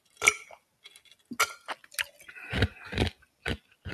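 A person drinking water close to the microphone: a run of irregular gulps, swallows and wet mouth clicks, soothing a dry throat.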